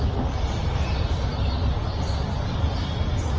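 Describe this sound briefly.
Soft handling sounds of hand sewing, with needle and thread being worked through a foam scrubber sleeve, over a steady low background rumble.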